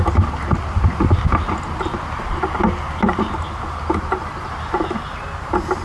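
Steady low drone of a distant boat motor running out on the lake, with a few scattered sharp knocks, the loudest two close together about two and a half seconds in.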